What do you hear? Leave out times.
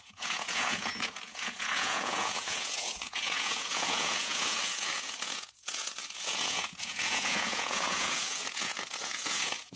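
Hands stirring and scooping a pile of tumbled crystal stones mixed with holographic foil pouches: the stones clatter and clink against one another and the foil crinkles. A few scattered clicks come first.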